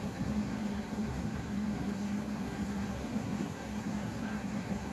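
Steady low electrical motor hum, such as a fan's, with an even hiss behind it.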